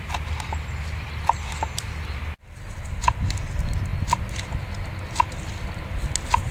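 Kitchen knife slicing chili peppers on a wooden cutting board: single sharp knocks of the blade against the board, about once a second.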